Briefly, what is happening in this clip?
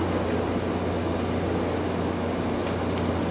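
Steady machine hum with a rushing whir, unchanging in level.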